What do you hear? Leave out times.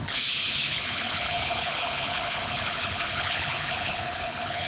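Kaiten wet grinder running: its 36-inch carborundum wheel turning at about 400 RPM in water, a steady mechanical whir and hiss.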